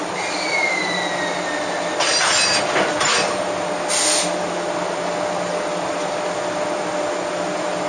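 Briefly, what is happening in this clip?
JR Freight EF66 electric locomotive creeping up slowly to couple onto a freight train, with a steady running noise.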